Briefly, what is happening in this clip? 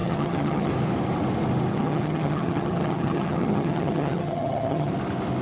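Double-head CNC leather punching machine running: a steady, dense mechanical noise with a low hum underneath.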